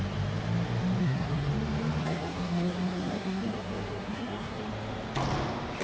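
Street traffic: a van's engine running low and steady as it drives along the road, its pitch drifting slightly. Two sharp knocks, about half a second apart, come near the end.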